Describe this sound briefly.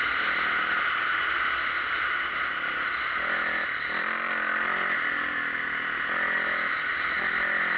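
Dirt bike engine running under throttle, its pitch rising and falling with throttle and gear changes, over steady rushing noise.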